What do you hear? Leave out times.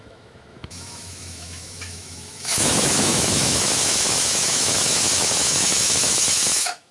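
Aluminium pressure cooker whistling.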